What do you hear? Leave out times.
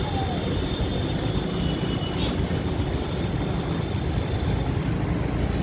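Road traffic with a convoy of police SUVs driving by: a steady rumble of engines and tyres, with car horns tooting several times.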